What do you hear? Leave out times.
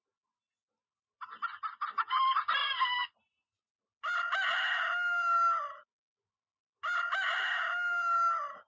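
Roosters crowing and hens cackling in turn.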